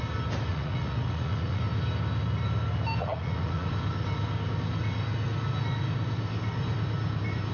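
Union Pacific diesel locomotive engines working hard at a crawl, lugging a heavy loaded coal train up a steep grade with barely enough horsepower: a steady deep engine rumble that grows slightly louder about two seconds in.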